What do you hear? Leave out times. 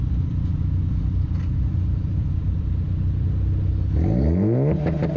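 Car engine idling steadily close by.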